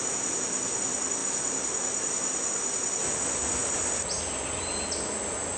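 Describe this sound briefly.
Steady high-pitched insect chorus, a continuous shrill drone.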